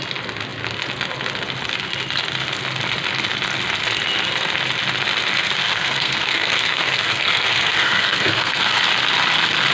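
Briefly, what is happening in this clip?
Idli-batter rings sizzling as they deep-fry in hot oil in a frying pan, with the sizzle growing steadily louder.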